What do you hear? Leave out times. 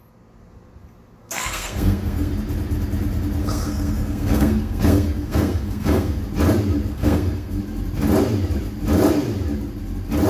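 Honda CBR400RR NC29's freshly rebuilt 400 cc inline-four starting up after a click of the ignition key. It is run for its first time after the engine rebuild and revved in many quick throttle blips.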